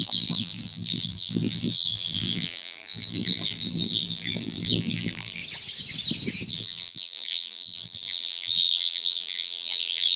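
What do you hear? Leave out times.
Many small birds chirping and twittering together without a break.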